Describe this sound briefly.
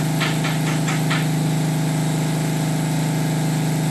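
An engine idling steadily with a low hum throughout.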